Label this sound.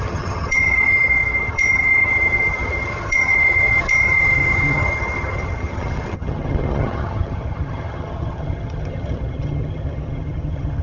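bicycle bell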